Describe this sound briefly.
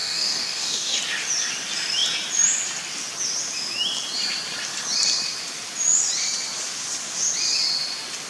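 Tropical forest ambience: many wild birds chirping and calling, with short high calls, some sliding in pitch, overlapping over a faint steady hiss.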